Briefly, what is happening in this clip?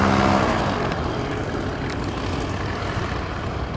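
Paramotor engine and propeller droning overhead, its pitch shifting as the throttle changes.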